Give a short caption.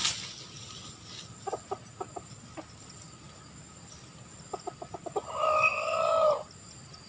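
Junglefowl rooster clucking in quick runs of rapid notes.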